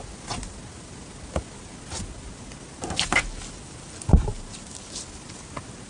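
Soft glitter slime being pressed and folded by hand, giving faint sticky squishes and small clicks, with one louder low pop a little under four and a half seconds in.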